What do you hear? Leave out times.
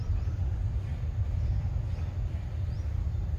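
Outdoor ambience: a steady low rumble of wind on the microphone, with scattered short rising chirps from small birds.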